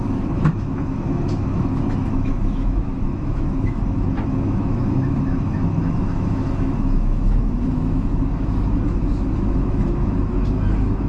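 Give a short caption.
Inside an electric commuter train standing at a station.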